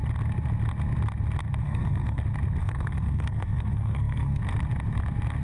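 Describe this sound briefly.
Honda Rancher ATV's single-cylinder four-stroke engine running as the quad rides along a rough dirt trail, its low drone rising and dipping with the throttle.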